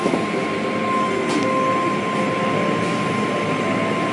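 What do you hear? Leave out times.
Automated tunnel car wash running: cloth brushes and hanging cloth strips spinning and slapping over a car amid water spray, a steady mechanical wash of noise with a constant thin whine.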